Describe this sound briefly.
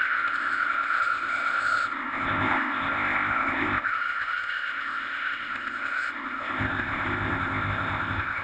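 125cc two-stroke TaG kart engine heard from on board at racing speed, its pitch climbing under acceleration and dropping sharply as the driver lifts for each corner, several times over.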